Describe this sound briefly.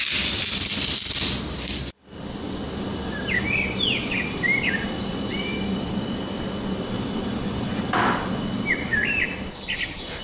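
Dry meringue kisses crushed and crumbled by hand, with plastic bags crinkling, in a series of loud crunchy bursts.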